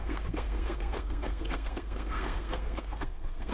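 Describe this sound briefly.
Close-miked chewing of a crunchy, crumbly morsel: rapid, irregular crunches one after another.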